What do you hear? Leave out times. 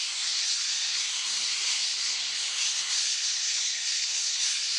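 Loud, continuous high-pitched chatter of a large flock of budgerigars in an indoor aviary, many birds chirping at once into an even wash of sound.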